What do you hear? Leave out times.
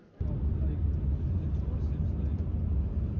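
Road and wind noise inside a car cabin at motorway speed.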